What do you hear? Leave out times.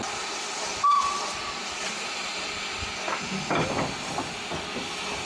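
Steam locomotive, a pannier tank, working past with a steady hiss of escaping steam.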